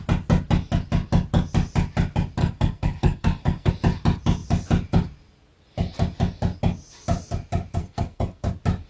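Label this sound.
stencil brush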